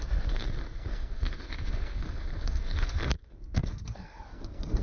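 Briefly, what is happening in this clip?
Mountain bike ridden fast down a dirt run: loud wind buffeting on the microphone over tyre noise and the clatter of the bike on rough ground.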